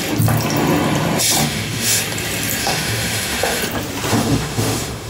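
Tap running into a bathroom sink as a face roller is washed under it, with a few light knocks and clinks, the loudest about one and a half seconds in.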